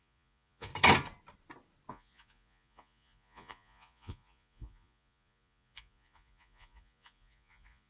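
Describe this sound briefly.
Scattered small clicks and taps of plastic parts being handled: a Duplo locomotive's plastic motor frame turned and pressed in the hands.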